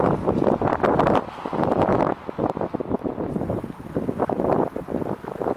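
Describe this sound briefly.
Wind buffeting the microphone in loud, uneven gusts over the noise of city street traffic.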